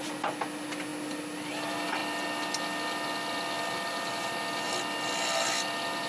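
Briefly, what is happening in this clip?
Wood lathe spinning a small black walnut bowl while a bowl gouge cuts it.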